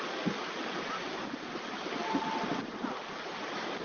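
Steady rushing outdoor noise, like wind on the microphone, with a few faint short squeaks and a brief high tone a little past two seconds in.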